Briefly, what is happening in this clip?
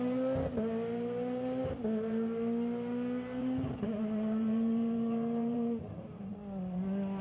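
Peugeot 207 S2000 rally car's engine revving hard, its pitch climbing and dropping again and again as it runs up and down through the gears.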